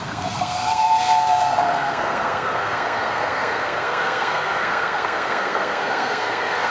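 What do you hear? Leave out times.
Peppercorn A1 Pacific steam locomotive 60163 Tornado and its coaches passing at speed.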